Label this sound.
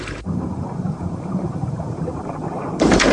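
boat ambience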